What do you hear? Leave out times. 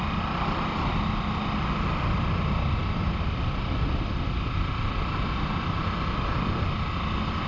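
Small motorcycle engine running at a steady cruise, with a constant low rumble and wind buffeting the microphone.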